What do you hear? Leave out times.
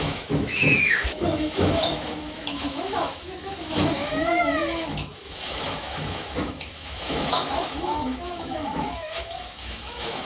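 Thin plastic bag crinkling and rustling as it is pulled onto a hand as a glove, with short high-pitched calls in the background.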